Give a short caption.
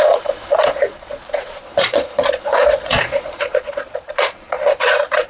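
Cardboard packaging being handled: a printed cardboard sleeve is slid and rubbed off a white inner box, with irregular scraping and rustling strokes.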